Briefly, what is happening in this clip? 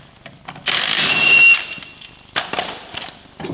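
Workshop work on a rally car: scattered clicks, knocks and clanks of hand tools and parts.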